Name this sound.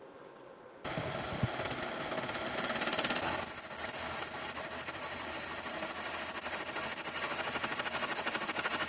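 drill press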